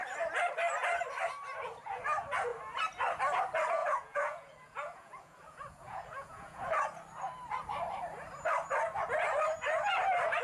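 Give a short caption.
A pack of hunting dogs yelping and barking in many overlapping voices without let-up, the excited cry of dogs on a wild boar hunt.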